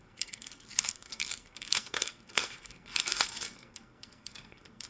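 Clear protective plastic film being peeled off the front of a floodlight camera and crinkling in the hand, in irregular crackles for about the first three and a half seconds, then quieter.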